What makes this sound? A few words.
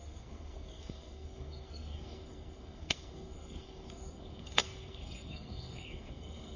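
cowbell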